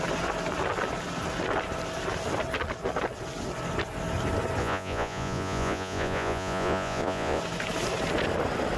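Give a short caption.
Motorboat's engine running steadily underway, with wind buffeting the microphone.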